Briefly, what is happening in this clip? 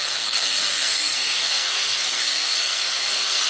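Angle grinder running steadily against the steel of a railroad-track anvil, a high whine over a harsh grinding hiss, as the metal is ground clean for welding.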